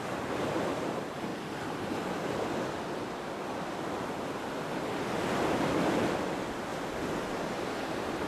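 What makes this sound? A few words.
wind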